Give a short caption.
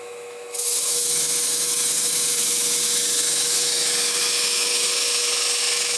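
Steel shear blade ground against the spinning disc of a Scimech Flathone sharpening machine while the edge is sharpened out to the tip.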